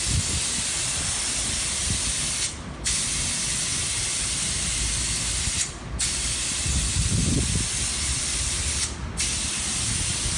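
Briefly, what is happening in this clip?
Compressed-air gravity-feed spray gun hissing steadily as it sprays a rear-projection screen coating onto window glass.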